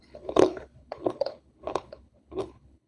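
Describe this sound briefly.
A person crunching and chewing hard, brittle white pieces of food.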